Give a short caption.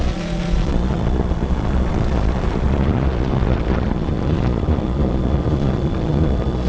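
DJI Phantom 2 quadcopter's four electric motors and propellers droning steadily, heard from the camera mounted on the drone, with wind buffeting the microphone.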